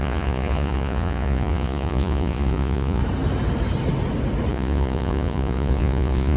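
Steady city street traffic noise: a low, even rumble with no single vehicle standing out.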